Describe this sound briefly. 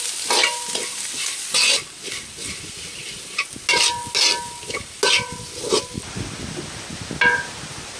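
Metal spatula scraping and knocking against a large metal wok while shredded vegetables are stir-fried over a light sizzle; many strokes leave a short metallic ring from the pan.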